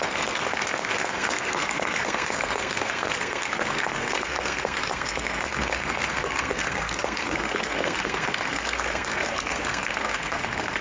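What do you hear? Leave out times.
Audience applauding: many hands clapping in a dense, even patter that slowly fades.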